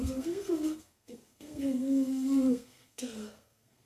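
A boy humming a tune to himself in three held phrases: one about a second long, a longer steady note in the middle, and a short one near the end.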